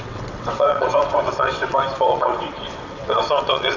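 A man's voice shouting a slogan in short, evenly spaced syllables, in two phrases with a pause of about a second between them, over the low background noise of a marching crowd.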